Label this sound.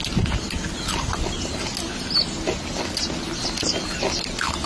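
crunching food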